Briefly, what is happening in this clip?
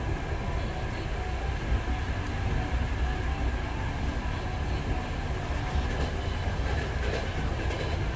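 Moving passenger train heard from inside the carriage.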